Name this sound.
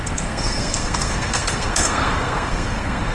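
computer keyboard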